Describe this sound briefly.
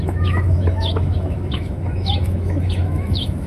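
A bird chirping over and over.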